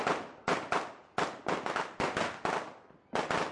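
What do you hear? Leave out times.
A Phoenix Fireworks "Sawa" 1,000-round firecracker string going off.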